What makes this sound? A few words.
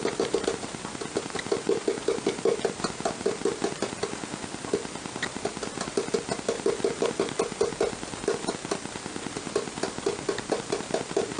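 bowl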